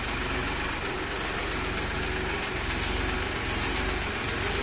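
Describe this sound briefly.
Massey Ferguson 7250 tractor's three-cylinder diesel engine idling and running at low speed.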